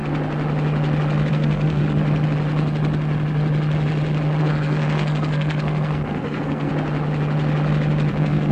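Helicopter flying, its engine and rotor giving a loud, steady drone with a strong low hum underneath.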